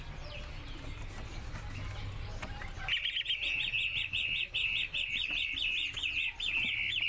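Caged pentet matahari shrike singing a loud, rapid run of evenly repeated sharp notes, about four to five a second, starting a little before halfway through; fainter chirps from other caged birds come before it.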